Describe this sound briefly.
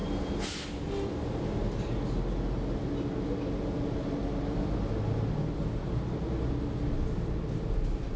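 Cabin sound of a 2017 New Flyer XDE40 diesel-electric hybrid bus under way, its Cummins L9 diesel and hybrid drive running with several steady low tones over road noise.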